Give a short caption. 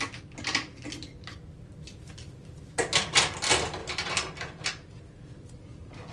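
Clicking and clattering of small hard objects being handled in a kitchen drawer, in short scattered runs.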